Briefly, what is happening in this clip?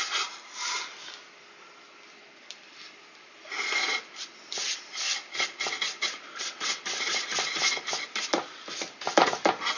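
Paintbrush bristles scrubbing milk paint onto a wooden cutout, in short repeated strokes.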